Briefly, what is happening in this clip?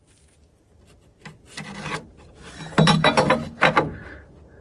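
Wooden framing lumber scraping and rubbing against wood in a few short bursts, as the last floor joist is worked into place.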